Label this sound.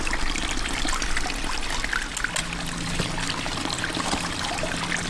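water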